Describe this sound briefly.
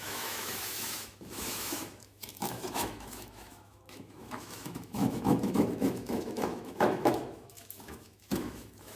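Hands cutting and tearing open a cardboard shipping box and rustling the black plastic wrap inside, with scattered knocks and scrapes of the box against a hard floor.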